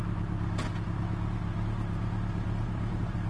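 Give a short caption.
Vehicle engine running at a steady, unchanging pitch.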